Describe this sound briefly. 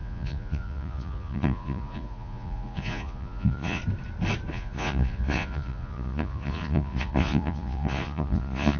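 Quarter-inch-drive hand ratchet with a half-inch socket turning a lag bolt into the wall, its pawl clicking in irregular runs of sharp clicks. A faint siren wails slowly up and down behind it.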